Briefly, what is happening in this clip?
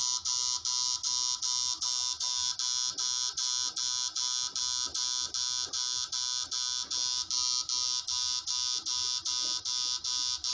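MT110 10-MOSFET inverter running on test, giving a shrill, high electrical buzz with an even, rapid pulsing.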